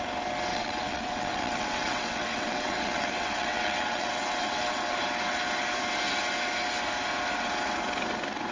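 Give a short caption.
Aérospatiale AS365N2 Dauphin helicopter with its twin turboshaft engines, main rotor and Fenestron tail rotor running, as it settles from a low hover onto the pad and keeps running on the ground.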